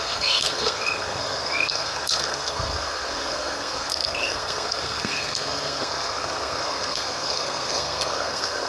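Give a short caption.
Close-up eating sounds of a mouthful of rice and fish curry eaten by hand: irregular sharp wet mouth clicks and lip smacks while chewing, over a steady faint hiss.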